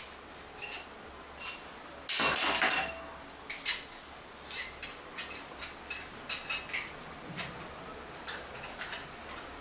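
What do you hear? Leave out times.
Chrome flush-valve fittings clinking and clattering as they are handled and set down on the toilet tank lid.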